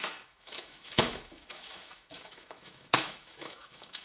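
Cardboard shipping box being opened by hand: rustling and tearing as the taped flaps are pulled apart and folded back, with two sharp cardboard snaps, about a second in and about three seconds in.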